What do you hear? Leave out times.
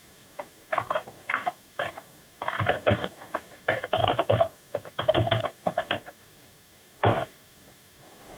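Computer keyboard typing.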